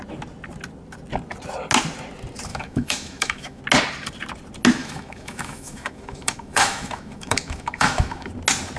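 Lenovo IdeaPad 100 laptop keyboard being pressed down into its frame: a series of sharp plastic snaps and clicks, about seven loud ones at irregular spacing with fainter ticks between, as the keyboard is seated in the palmrest.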